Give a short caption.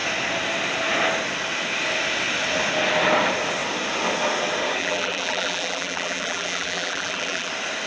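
Steady jet aircraft noise across the airport apron.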